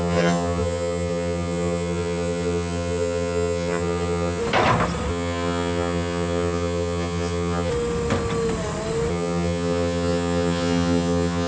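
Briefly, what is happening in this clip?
JCB 3DX backhoe loader's diesel engine and hydraulics running as the backhoe digs soil: a steady whine with a low rumble beneath.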